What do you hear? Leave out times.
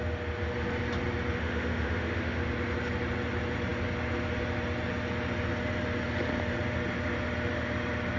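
Steady electrical hum with an even hiss and a few held tones over it.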